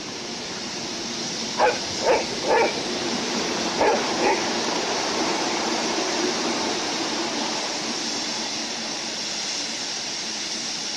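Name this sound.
dog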